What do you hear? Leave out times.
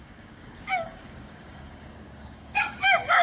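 Dachshund barking at a squirrel up a tree.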